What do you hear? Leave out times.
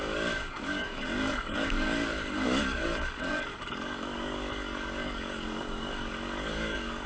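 TM Racing 250cc dirt bike engine running while riding off-road, its revs rising and falling with the throttle.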